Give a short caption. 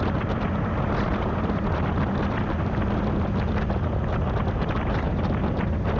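Heavy, steady wind rush buffeting a camera microphone mounted on the outside of a Chevrolet Camaro 1LE next to its front wheel, at about 70 to 85 mph. Fainter tyre and engine noise runs underneath.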